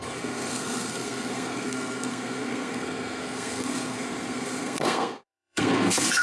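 Steady low room hum with a faint constant tone, unvoiced and even. About five seconds in comes a short loud whoosh, then a moment of dead silence, and louder sound with shifting pitches starts near the end.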